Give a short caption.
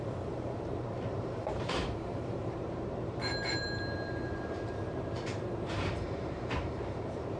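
Nankai 30000 series electric train pulling away from a standstill and accelerating, heard from behind the driver's cab.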